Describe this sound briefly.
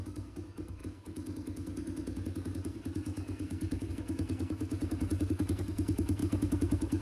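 Suzuki DR-Z125's single-cylinder four-stroke engine running with no muffler, just the bare header pipe. It idles steadily.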